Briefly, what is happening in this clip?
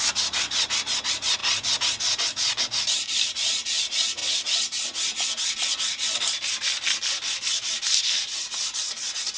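Sandpaper rubbed by hand back and forth over a bare metal bicycle frame tube in quick, even strokes. The frame is being sanded smooth after its paint was stripped, ready for epoxy primer.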